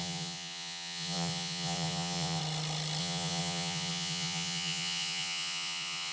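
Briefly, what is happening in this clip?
A gouge cutting the inside of a spinning cherry bowl on a wood lathe makes a rough, scraping cut over the lathe's steady hum.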